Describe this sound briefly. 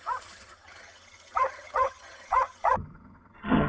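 Hunting dog barking repeatedly at a wild boar it has brought to bay, about ten barks, some in quick pairs.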